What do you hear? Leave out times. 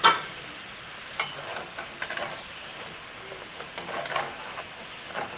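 Pilipit (twisted glutinous rice dough) sizzling in melted brown sugar in a nonstick frying pan, stirred and turned with a wooden spatula and a perforated metal skimmer to coat them. Steady hiss with scrapes and utensil knocks on the pan.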